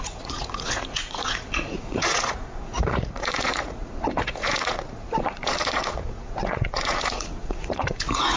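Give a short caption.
Biting into and chewing frozen jelly, a dense run of sharp, crackling crunches one after another.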